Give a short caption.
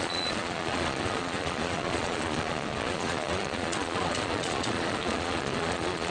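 Food frying in the oil of an automatic countertop deep fryer, a steady sizzling hiss.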